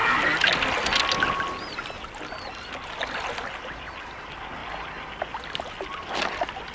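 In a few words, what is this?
water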